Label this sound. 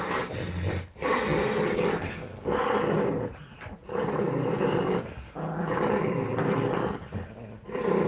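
dog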